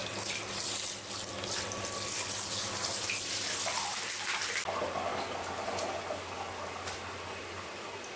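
Handheld shower head spraying water onto a small dog's wet fur and into a plastic tub. The spray is cut off suddenly about halfway through, leaving only quieter handling sounds and a low steady hum.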